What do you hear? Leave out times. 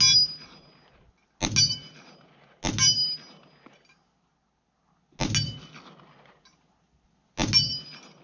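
An M1 carbine firing nine semi-automatic .30 Carbine shots at an uneven pace, each a sharp crack with a trailing echo.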